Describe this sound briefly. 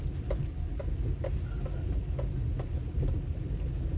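Car driving on a wet road, heard from inside the cabin: a steady low rumble of engine and tyres with a hiss of wet tarmac, and light scattered ticks and rattles throughout.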